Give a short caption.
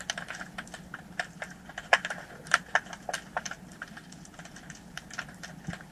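Dense, irregular underwater clicking and crackling, like fast uneven typing, typical of snapping shrimp on a shallow rocky reef, over a faint steady low hum.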